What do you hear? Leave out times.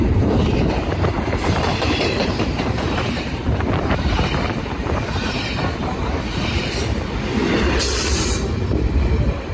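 BNSF double-stack container freight train passing at speed: steady rumble and clatter of wheels over the rails.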